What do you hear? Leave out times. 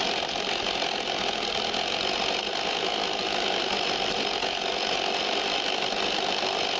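Electric motor and gearbox of a Tamiya Ford F350 RC 4x4 truck running steadily as it drives, a constant whine picked up by a camera mounted on its hood.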